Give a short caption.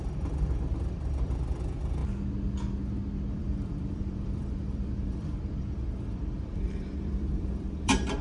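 Steady low rumble of the ship's machinery, with a few clicks and knocks as a plastic cup is set on the drip tray of an automatic orange juicer.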